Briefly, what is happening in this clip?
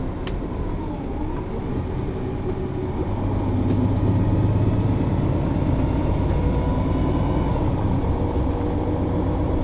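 Diesel engine of an MAN Lion's City NÜ 273 city bus with a Voith automatic gearbox.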